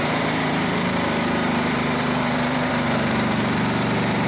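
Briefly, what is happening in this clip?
Kohler 16 hp OHV riding-mower engine running steadily without surging, its throttle held open by a tightened set screw so that it can no longer drop to a low idle.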